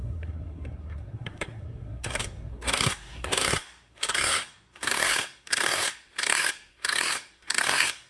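Cordless impact wrench with a 39 mm socket tightening the centre nut of a Yamaha NVX scooter's clutch assembly after a torque spring change. It runs continuously for about four and a half seconds, then hammers in about eight short bursts as the trigger is pulsed, and stops about a second before the end.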